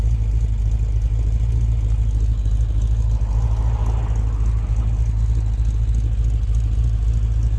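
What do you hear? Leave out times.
1957 Chevrolet Bel Air's fuel-injected engine idling steadily.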